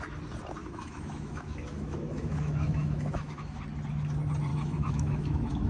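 Exotic bully dog snuffling and breathing as it sniffs along the ground, over a steady low hum.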